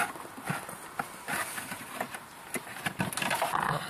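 Hands working a plastic wiring harness connector loose from a car's rear light: scattered plastic clicks and knocks, louder and closer together about three seconds in.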